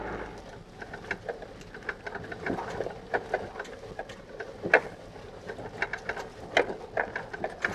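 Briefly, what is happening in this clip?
Camper van driving, its engine and road noise heard from inside the cab as a steady drone.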